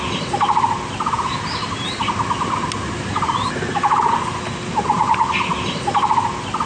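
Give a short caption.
Outdoor animal calling.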